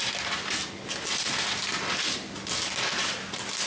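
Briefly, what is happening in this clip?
Thin Bible pages being leafed through and turned by hand: a run of soft paper rustles and flicks.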